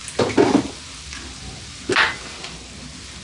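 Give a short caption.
Eggs being cracked against a glass mixing bowl: sharp taps of eggshell on the glass, with smaller clicks and knocks of shell and a fork on the bowl between them.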